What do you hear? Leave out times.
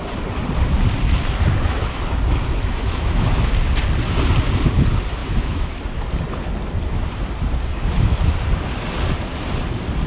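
Wind buffeting the microphone over the wash of sea waves on the shore.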